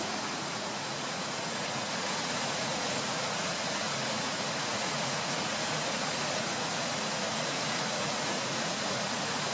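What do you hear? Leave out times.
A tall, narrow waterfall of about 35 m pouring down a rock face into its pool: a steady, even rush of falling water.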